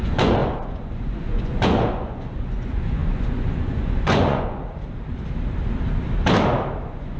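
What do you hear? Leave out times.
Gunshots echoing in an indoor range.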